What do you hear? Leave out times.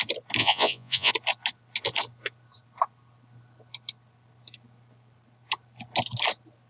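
Computer keyboard typing in short bursts with pauses between, and a few single clicks, over a faint steady low hum.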